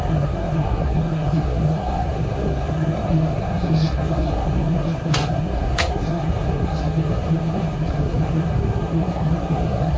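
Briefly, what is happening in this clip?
Cab noise of a light locomotive running along the line: a steady rumble from the rails.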